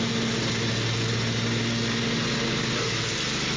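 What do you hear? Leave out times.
John Deere riding lawn tractor's engine running steadily as it mows through brush.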